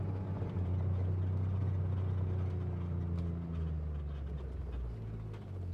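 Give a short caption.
Side-by-side utility vehicle's engine running steadily as it drives across a field.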